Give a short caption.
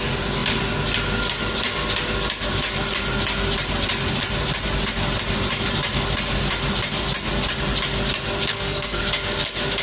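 Packaging conveyor line with a laser coding machine running.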